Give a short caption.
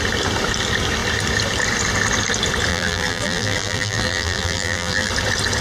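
Steady trickle of water from a Dutch bucket hydroponic system, nutrient solution draining from the buckets back toward the reservoir, with a few light clicks.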